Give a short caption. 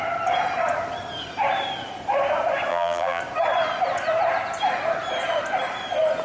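A pack of rabbit hounds giving voice on a running rabbit's trail: many overlapping baying and barking voices.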